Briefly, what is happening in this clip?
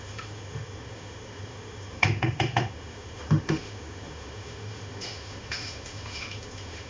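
Pot of dal simmering on a gas burner, with soft bubbling and hissing bursts in the later part.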